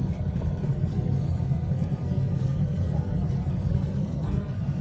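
Airliner cabin noise: a steady low rumble of engine and airflow.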